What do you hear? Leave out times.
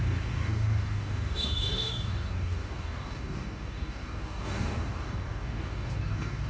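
Steady low rumble of outdoor background noise.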